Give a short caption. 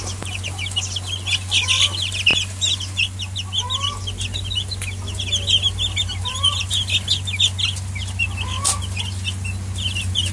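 A brood of young chicks peeping continuously, many short high peeps overlapping. A steady low hum runs underneath.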